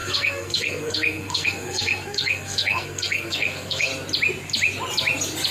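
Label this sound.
animal call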